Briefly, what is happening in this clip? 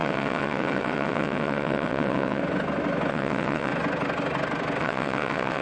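1988 John Deere 2650 4WD tractor's diesel engine idling steadily.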